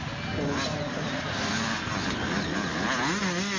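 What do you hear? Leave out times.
Enduro dirt bike engines revving hard, the pitch rising and falling with the throttle as the bikes climb rough rocky trail.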